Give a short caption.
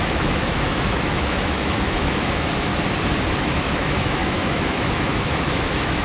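Heavy downpour with strong wind in a thunderstorm: a steady rushing hiss.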